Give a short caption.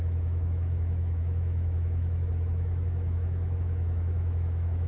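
Steady low mechanical hum that holds one pitch and level throughout.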